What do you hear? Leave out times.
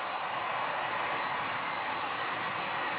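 Boeing 747-400's four turbofan engines running as the jumbo taxis: a steady rushing with a thin, high whine held over it.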